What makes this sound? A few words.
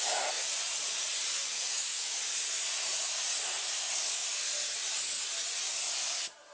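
spray gun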